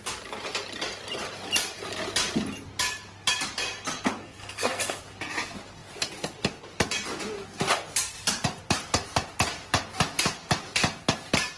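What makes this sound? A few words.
hammer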